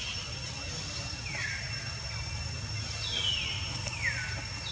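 Baby monkey giving five short, high-pitched calls, each sliding down in pitch, spaced about a second apart.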